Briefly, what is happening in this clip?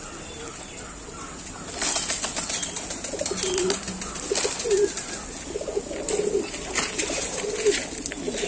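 A feeding flock of domestic pigeons cooing, with a steady patter of beaks pecking grain off the ground. There is a short, louder rush of noise late on.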